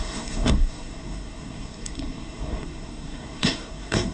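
Cardboard laptop packaging being handled by hand: sharp clicks and knocks, one a little under a second in and two close together near the end, with faint rustling between.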